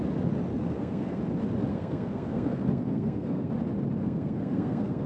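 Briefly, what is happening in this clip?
Steady rumble of tyre and wind noise from a vehicle driving at speed, with no other sound standing out.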